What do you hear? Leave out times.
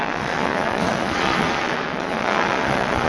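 Crowd at an ice hockey game cheering and yelling loudly, the noise swelling and easing.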